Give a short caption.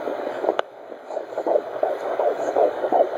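Pocket fetal Doppler playing a 13-week fetal heartbeat: fast, even whooshing pulses at about 150 beats a minute, which the uploader finds echoey.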